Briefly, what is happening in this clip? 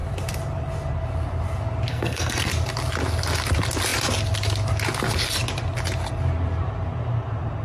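Plastic packaging crinkling and rustling as phones in bubble wrap and clear plastic sleeves are handled.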